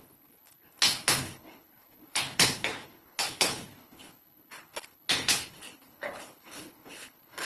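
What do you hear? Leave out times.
Hand hammer striking at the foot of an aluminium door frame that is being knocked loose for removal.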